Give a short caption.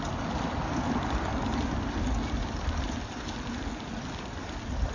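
Wind buffeting the microphone of a phone carried on a moving bicycle, a constant low rumble, with faint road noise under it.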